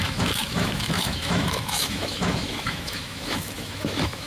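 Close-up eating sounds of people eating with their hands: irregular chewing and mouth clicks, with no speech.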